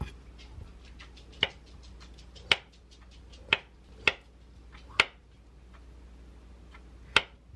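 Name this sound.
knife chopping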